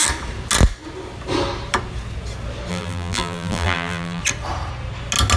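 Hard clicks and knocks at irregular intervals, about seven in all, from crossbow parts and tools being handled during limb assembly. The loudest is a heavier knock about half a second in.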